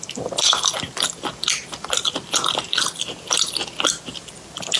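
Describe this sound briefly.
Close-miked crunching and chewing of whole raw shrimp in soy marinade: many quick crackles and clicks from the shells.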